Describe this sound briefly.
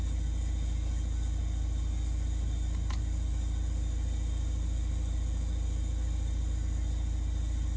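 Steady low drone of a running machine with a constant hum, unchanging throughout.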